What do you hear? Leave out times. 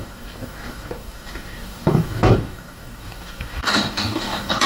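Pots, lids and plates clinking and knocking on a table as a meal is set out and rice is served. There are a few sharp knocks.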